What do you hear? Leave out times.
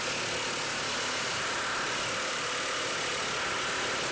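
Ryobi 18V brushless jigsaw running under load.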